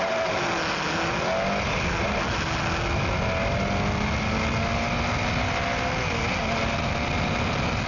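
Open-wheel single-seater race car's engine accelerating hard from a standing start up through the gears. The pitch climbs steadily and falls back at each upshift, the clearest drop about six and a half seconds in. Wind and road noise rush over the onboard microphone.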